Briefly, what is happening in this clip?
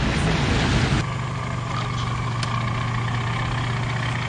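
Pickup truck engine idling steadily.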